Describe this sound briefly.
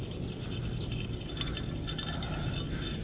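Beach sand being scraped and sifted through while searching for a small find lost in the dug-up pile.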